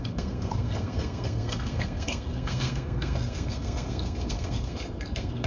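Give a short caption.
Wire whisk stirring a thick, creamy enchilada sauce in a ceramic bowl: faint wet stirring with scattered light ticks of the wires against the bowl.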